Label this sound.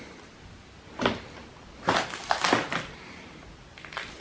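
debris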